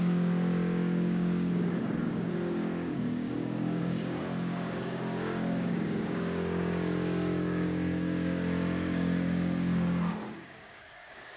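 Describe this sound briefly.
Handheld electric tile vibration machine running with a steady loud hum, pressed onto a large-format wall tile to settle the adhesive, level it and drive out trapped air.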